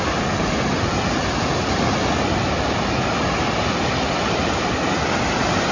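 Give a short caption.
Sea surf breaking on a beach and against breakwater rocks, a steady rush of noise, with wind rumbling on the microphone.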